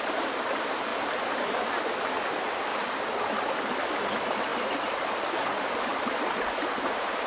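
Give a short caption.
Shallow river rushing over rocks in small rapids.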